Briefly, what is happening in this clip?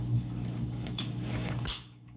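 Peacock mantis shrimp striking at a red claw crab: a string of sharp clicks, about nine.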